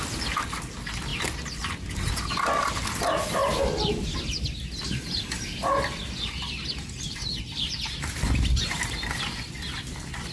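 Small finches fluttering and calling inside a wooden slatted bird trap as it is handled and a European goldfinch is taken out by hand. There are several short, loud calls among the rustling and knocking of the trap, the loudest about two and a half seconds in and again about five and a half seconds in.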